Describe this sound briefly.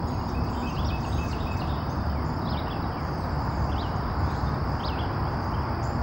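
Wetland ambience: a steady high insect drone with frequent short bird chirps and calls scattered over it, above a faint low rumble.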